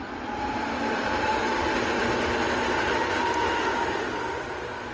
Soundscapes > Urban
A Tram driving by at high speed in Hervanta/Hallila, Tampere. Some car traffic or wind may be heard in the background. The sound was recorded using a Samsung Galaxy A25 phone
Drive-by, field-recording, Tram